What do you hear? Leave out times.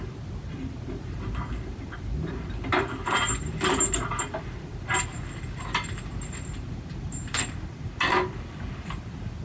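Small stainless steel draft fittings (tailpieces and beer nuts) clicking and clinking as they are handled and threaded together by hand. Scattered sharp clicks.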